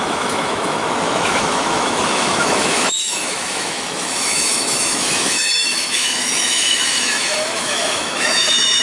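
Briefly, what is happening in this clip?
Freight train rolling steadily, heard from a car driving alongside, with the rumble of the cars and road noise mixed together.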